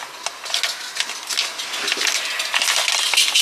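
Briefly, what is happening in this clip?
Foil and paper coffee and tea sachets crinkling and rustling as a hand picks through them in a small box, with scattered light clicks and ticks.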